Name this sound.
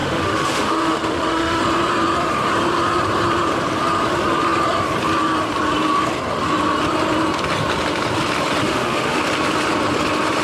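electric dirt bike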